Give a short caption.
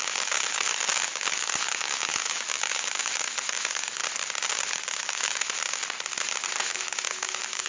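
Standard Fireworks 'House Party' fountain firework burning.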